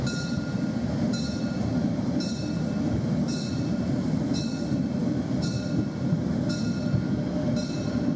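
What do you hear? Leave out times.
Bäderbahn Molli narrow-gauge steam train running along the track.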